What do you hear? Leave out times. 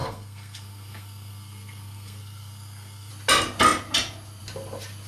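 Plastic spatula knocking and scraping against a plate and a non-stick pot as sliced onions go into the pot.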